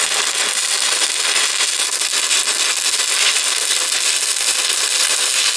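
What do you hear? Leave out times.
Stick (MMA) arc welding with a 2.5 mm electrode on a Deko inverter welder set to 92 amps.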